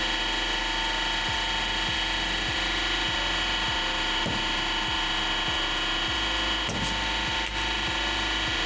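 Hydraulic press running with a steady hum and whine, pulsing low about twice a second, as its ram squashes a C-size alkaline battery. The battery's metal casing gives a few sharp cracks as it buckles, about four and a half seconds in and twice more near the end.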